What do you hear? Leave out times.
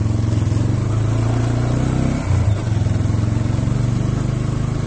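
A vehicle engine running steadily with a fast, even pulse while the vehicle drives along a road.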